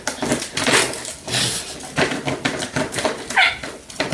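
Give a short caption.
A budgerigar chattering softly: a quick string of clicks and short chirps.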